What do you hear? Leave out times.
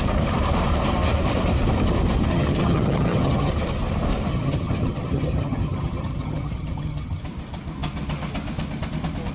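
Steam roller's steam engine running steadily as the roller drives along, with a few sharp clicks.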